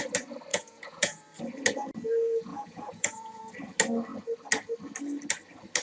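Motorised drawing arm working: its stepper motor whines in short steady tones that jump from pitch to pitch as the pen carriage moves back and forth. Irregular sharp clicks come one to three times a second.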